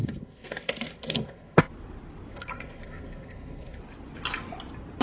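Water poured from a plastic bottle into a birdcage water dish, trickling and dripping, with scattered sharp clicks and knocks of handling; the sharpest click comes a little under two seconds in.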